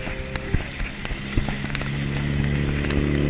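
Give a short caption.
Mountain bike rolling over a road, its parts rattling in sharp clicks.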